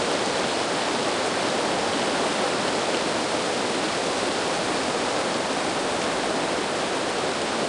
Wind blowing through cottonwood trees on a hot June day in a canyon in Grand Staircase/Escalante National Monument, Utah. This recording is a combination of three recordings I made with a Tascam DR-40. I cut out any mic noise and removed some of the lower frequencies to reduce mic noise. You can hear the leaves clattering together pretty well, and no cars or airplane noise.
ambience, breeze, canyon, cottonwoods, desert, field-recording, nature, trees, weather, wind